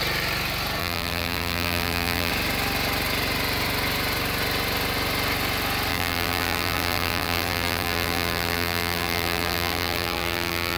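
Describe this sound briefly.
Small stationary diesel engine, converted to run on woodgas, running steadily.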